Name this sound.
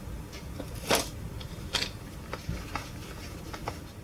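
battery compartment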